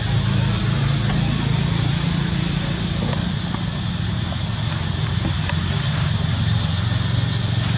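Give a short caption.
Baby macaque giving three short, high, arching cries in quick succession.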